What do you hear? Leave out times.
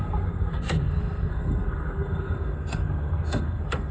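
Zlin 142C's Walter M337 inverted six-cylinder engine being shut down.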